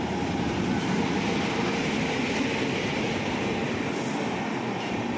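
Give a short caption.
Express train passing through at speed: a steady, loud rush of LHB coaches and their wheels going by close to the platform.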